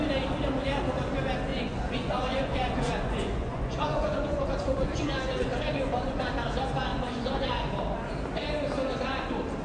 Nyugati téri aluljáró, Budapest, Ungarn - Hallelujah
Strange kind of speakers' corner in the metro underpass
Budapest, Hungary, 25 January 2014, 18:40